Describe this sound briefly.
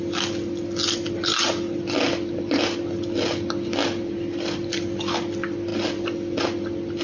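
Close-up eating of raw fruit and vegetable slices.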